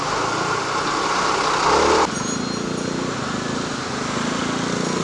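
Motor scooter riding slowly in city traffic: steady engine and road noise. A louder rush of noise stops abruptly about one and a half seconds in, and a steady engine hum follows.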